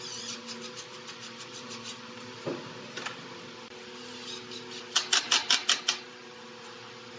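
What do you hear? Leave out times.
Cordless impact driver driving screws into pine boards.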